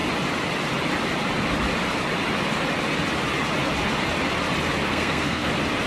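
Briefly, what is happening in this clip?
Heavy tropical rain pouring down, a steady hiss.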